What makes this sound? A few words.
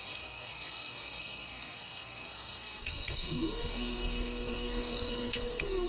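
crickets, blind motor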